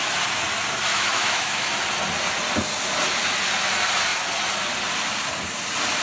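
A 2-inch stainless steel carpet-cleaning extraction wand drawing hot water and air out of the carpet: a steady rushing hiss of suction, with a single knock about two and a half seconds in.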